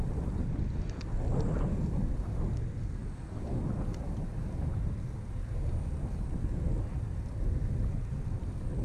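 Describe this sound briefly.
Wind buffeting the microphone of a camera on a moving bicycle, a loud low rumble of noise that rises and falls a little.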